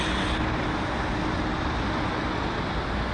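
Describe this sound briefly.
Road traffic going round a roundabout.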